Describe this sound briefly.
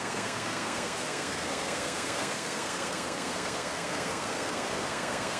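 Heavy typhoon swell breaking and washing toward shore: a loud, steady rush of surf.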